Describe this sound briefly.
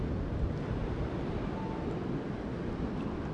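Ocean surf washing onto the beach and rocks, with wind buffeting the microphone as a rough low rumble.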